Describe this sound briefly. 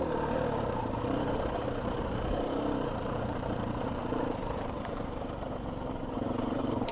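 KTM 250 EXC-F dirt bike's single-cylinder four-stroke engine running at low revs, its pitch rising and falling a little as the bike is ridden slowly.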